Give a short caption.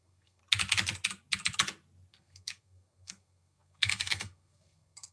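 Typing on a computer keyboard: short irregular bursts of keystrokes with pauses between them.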